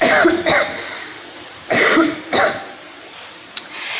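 A person coughing: two short double coughs, the second pair about a second and a half after the first.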